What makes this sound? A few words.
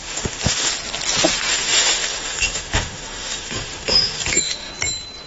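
clicks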